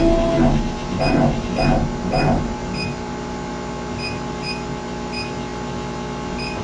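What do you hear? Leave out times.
Steady electrical hum of the powered-up CO2 laser cutter.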